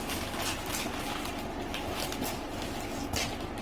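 Scissors slicing through packing tape on a cardboard box, with scraping and rustling of cardboard and plastic wrapping and one sharper knock about three and a half seconds in.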